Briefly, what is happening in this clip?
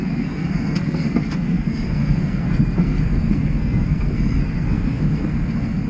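Inside a streetcar standing still: a steady low rumble of the car's onboard equipment with a faint high whine and a few light clicks.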